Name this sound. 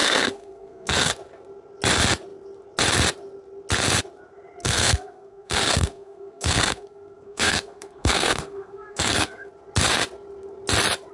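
welding arc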